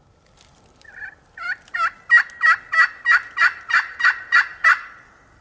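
Hand-held friction turkey call worked with a striker, running a series of hen yelps: about eleven sharp yelps, about three a second, building in loudness, then stopping about four and a half seconds in.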